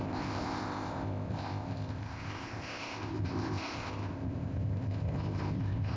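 1969 Ford Bronco mud truck's engine revving hard as it ploughs through a mud bog, its pitch surging up and falling back again and again as the throttle is worked.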